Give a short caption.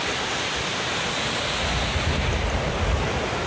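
Steady wash of surf breaking on the beach, with low wind rumble on the microphone.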